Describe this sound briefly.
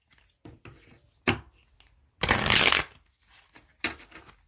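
A deck of Animal Spirit oracle cards being taken out and handled: scattered soft clicks and taps.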